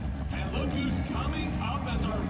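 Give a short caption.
Drag race car engine running with a deep, rapidly pulsing rumble.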